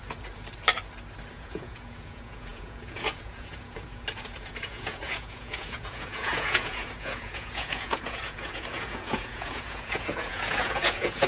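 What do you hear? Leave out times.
Hands working a doll free of its box packaging and the ties around its ankles.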